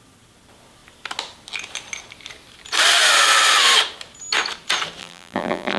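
Ryobi cordless drill running briefly for about a second, its motor whine shifting in pitch, with clicks and knocks of the drill and small metal parts being handled before and after.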